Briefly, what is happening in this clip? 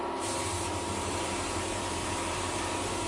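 Vapor blasting gun with a 3D-printed nozzle spraying a water and glass-bead slurry jet onto a metal part inside a blast cabinet, making a steady hiss over a steady machine hum.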